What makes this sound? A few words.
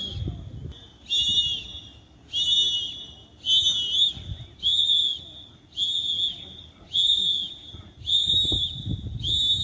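whistle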